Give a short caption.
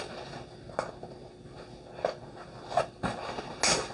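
Nylon webbing and fabric scraping and rustling as a game pouch is worked into tight MOLLE loops on a vest, with a few sharp clicks of its clips snapping in.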